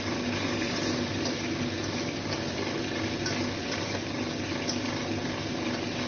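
Potatoes and green chillies sizzling steadily in oil in a steel kadai as they are stir-fried dry before water goes in. A metal spatula scrapes the pan lightly a few times.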